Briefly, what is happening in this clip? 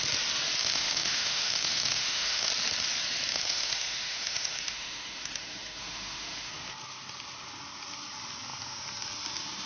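An N-gauge model train, a KATO ED79 electric locomotive with a ten-car express, running on TOMIX superelevated track. Its small metal wheels make a steady hiss with rapid fine clicking.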